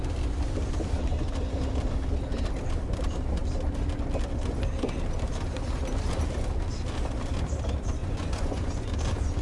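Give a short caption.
Mercedes G500's V8 and drivetrain heard from inside the cabin as a steady low rumble while the vehicle drives over rocks, with frequent knocks and crackles from the tyres on the stones.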